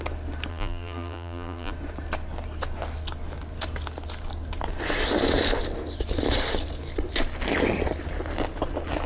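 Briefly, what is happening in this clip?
Close-miked eating: biting into and chewing a soft blue dumpling-shaped food, with many small wet mouth clicks and a few louder bites, over a steady low hum.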